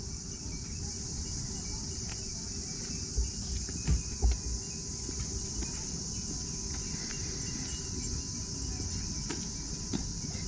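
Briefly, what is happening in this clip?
Steady, high-pitched insect chorus. A few dull low thumps come through now and then.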